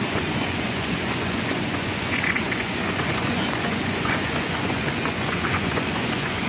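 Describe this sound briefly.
Heavy monsoon rain falling on floodwater: a steady hiss with scattered drop ticks.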